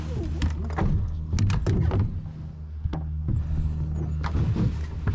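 Hollow knocks and thumps of a plastic sit-on-top kayak being shifted and bumped as someone settles into it beside an inflatable dinghy. A cluster of knocks comes about half a second in and more near the end, over a steady low hum.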